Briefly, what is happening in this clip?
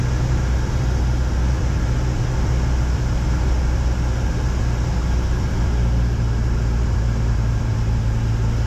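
Cessna 172's single piston engine and propeller droning steadily in cruise, heard inside the cabin, a low even hum with no change in pitch.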